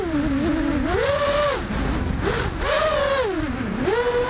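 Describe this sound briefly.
Onboard sound of an FPV racing quadcopter on a 4S battery: its brushless motors and propellers whine, the pitch rising and falling constantly with the throttle, over a low rush of wind on the onboard microphone.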